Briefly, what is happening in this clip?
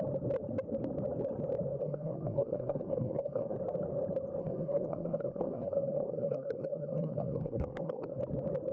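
Muffled underwater sound of air streaming and bubbling out of surface-fed diving helmets: a steady, loud rushing and bubbling with a constant hum and scattered small crackles.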